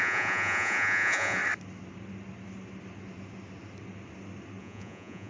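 A baking oven running with a steady hum. A loud hiss over it cuts off suddenly about one and a half seconds in.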